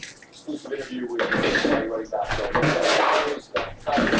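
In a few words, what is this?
television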